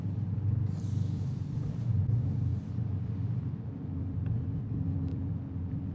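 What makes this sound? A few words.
pouring liquid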